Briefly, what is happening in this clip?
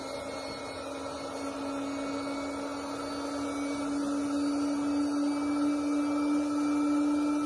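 Electric air pump inflating an air mattress to make it firmer.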